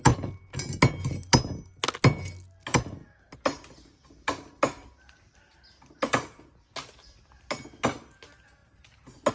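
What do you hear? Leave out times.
Two cleavers chopping the pointed tips off sea snail shells on a wooden chopping board.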